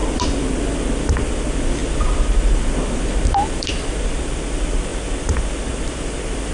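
Water drops falling into water, plinking in pairs about three and a half seconds apart, with a few fainter ticks between.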